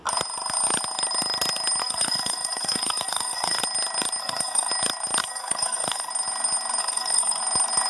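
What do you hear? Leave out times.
Eurora mechanical wind-up twin-bell alarm clock ringing: the hammer rattles rapidly between its two metal bells in a steady ring.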